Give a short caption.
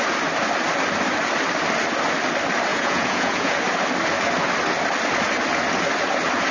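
Small waterfall splashing down rock into a shallow pool.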